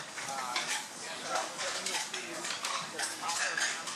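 Restaurant kitchen clatter: metal pans, spoons and plates clinking and scraping again and again, with cooks' voices in the background.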